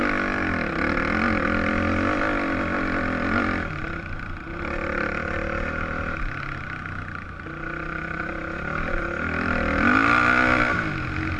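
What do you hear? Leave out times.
Yamaha dirt bike engine running under changing throttle as the bike is ridden, its pitch rising and falling again and again through revs and gear changes.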